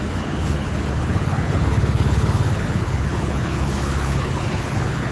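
Motor vehicle engine running steadily amid road traffic, swelling briefly about two seconds in.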